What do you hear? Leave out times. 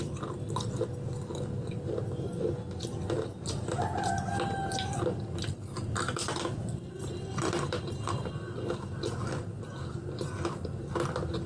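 Biting and chewing hard fired terracotta pot shards, a run of sharp crunches and cracks.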